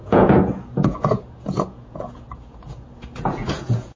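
Plastic screw-top lid being set on a canister of garlic pickles and twisted shut: a few light knocks and clicks, then a rasping rub of the lid threads near the end.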